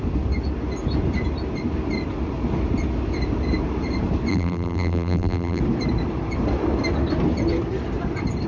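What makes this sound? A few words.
train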